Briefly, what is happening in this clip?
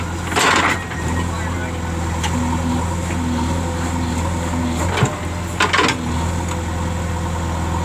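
The diesel engine of a JCB 3DX backhoe loader running under load while the backhoe digs soil, its pitch climbing in steps as it revs to work the hydraulics. After an abrupt change it settles into a deep steady drone, broken by several sharp metallic clanks from the bucket and arm.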